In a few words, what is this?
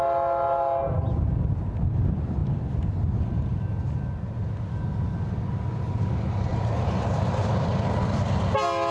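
train horn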